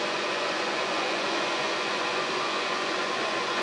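Steady rushing of a vent hood's exhaust fan pulling air through the enclosure, with a faint even hum under it.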